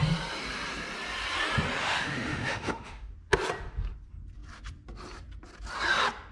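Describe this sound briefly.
Steel drywall taping trowel scraping along a taped wall joint, squeezing excess joint compound out from under the tape. There are several strokes.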